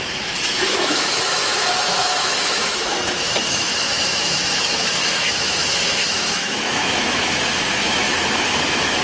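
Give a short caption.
Steady din of textile machinery running in a yarn-processing mill, with a continuous high whine over the noise and a few sharp clicks late on.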